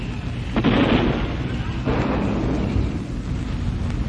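Gunfire and explosions from street fighting, recorded on an old film soundtrack: a sudden blast about a second in that dies away, a weaker one about two seconds in, over a steady low hum.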